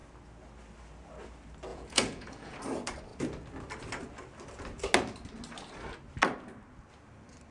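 Bifold closet door being handled and pulled open: a series of about five sharp knocks and clatters over a few seconds.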